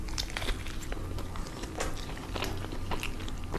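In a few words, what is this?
eating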